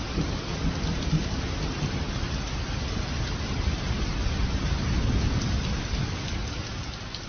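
Rain falling steadily with a low rumble underneath, fading over the last couple of seconds.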